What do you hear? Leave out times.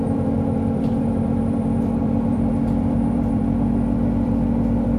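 Solaris Urbino 18 III articulated bus driving, its engine and drivetrain humming steadily.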